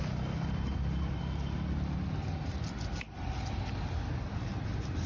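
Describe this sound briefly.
Steady rumble of road traffic passing along a busy street.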